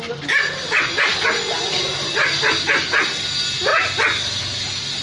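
Young dogs yipping and barking: short, high barks in quick runs of two to four.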